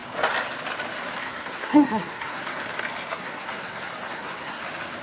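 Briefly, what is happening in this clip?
Coin-counting machine running, loose coins clattering steadily through its sorting mechanism.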